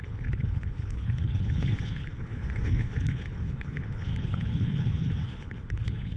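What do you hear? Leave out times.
Wind buffeting the action camera's microphone in gusty swells, with water rushing and hissing past, while riding a wing foil.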